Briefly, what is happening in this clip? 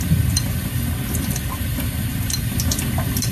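Tap water running steadily onto a wet honing stone held over a stainless steel sink, with a small object being rubbed across the stone's face under the stream. A few light clicks come through.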